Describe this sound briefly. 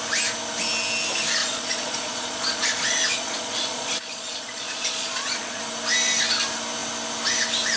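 Running machinery of a robotic work cell: a steady hum made of several tones under a high hiss.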